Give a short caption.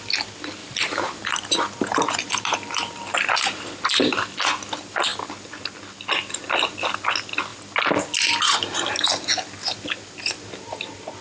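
Biting and chewing of a crunchy fried taco-like shell with chicken filling (Burger King Crunchy Chicken Volcano): a run of irregular crisp crunches, with several louder bites among them.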